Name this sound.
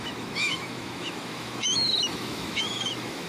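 gull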